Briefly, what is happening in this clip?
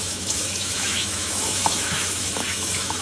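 Water spraying from a handheld sprayer onto a dog's wet coat: a steady hiss with small splashes and clicks.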